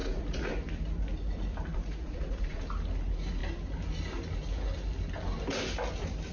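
Rodents scrambling over a plastic water-jug trap and its wooden ramp: light clicks and scratches of claws on plastic and wood. A sharp knock about five and a half seconds in as one drops down the jug's neck into the trap.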